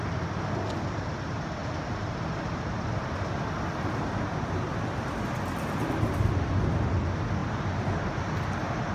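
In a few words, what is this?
traffic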